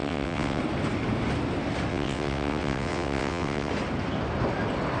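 Freight train cars rolling past close by: a steady rumble and hiss of steel wheels on rail, with faint clicks from the wheels going over the rail joints.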